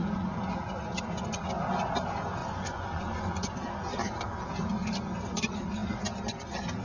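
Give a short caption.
Rigid plastic honeycomb gravel-grid panels clicking as they are snapped together by hand.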